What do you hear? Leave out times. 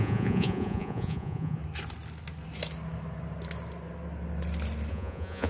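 Footsteps through weeds and debris, with scattered snaps and crunches, over a steady low hum.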